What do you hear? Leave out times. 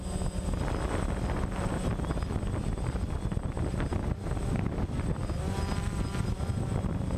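DJI Phantom quadcopter's propellers buzzing in flight, a stack of steady tones that shift in pitch as the motors change speed.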